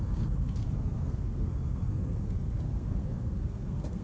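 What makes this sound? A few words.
traffic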